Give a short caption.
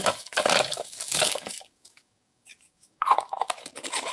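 Unboxing sounds: white foam mesh packaging sleeves rustling and crinkling as they are handled, with sharp clicks and taps from small plastic toy appliance parts and battery covers.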